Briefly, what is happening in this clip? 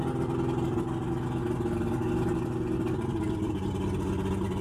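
1998 Mercury 150 hp carbureted V6 two-stroke outboard engine being started with its electric starter: a short burst of cranking, a brief pause.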